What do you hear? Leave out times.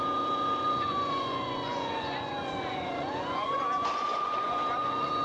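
Police siren in a slow wail.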